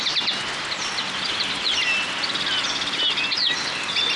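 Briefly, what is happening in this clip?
Wild birds singing.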